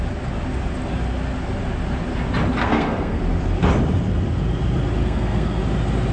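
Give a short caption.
A boat engine runs steadily close by, its pitch shifting slightly now and then.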